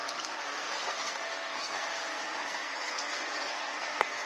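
Train running on the rails: a steady noise with scattered clicks and rattles.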